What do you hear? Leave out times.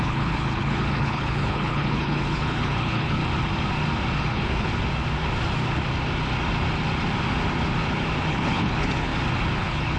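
Rusi 250 motorbike engine running at a steady pace while riding, under a steady rush of road noise.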